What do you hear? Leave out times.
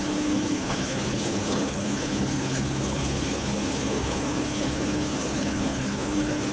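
Steady running noise of a vehicle: an even rushing hiss over a low, unchanging hum with several steady tones.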